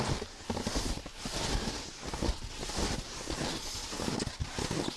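Footsteps crunching in deeply frozen snow, several steps at a walking pace.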